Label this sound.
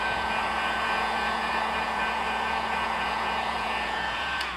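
heat gun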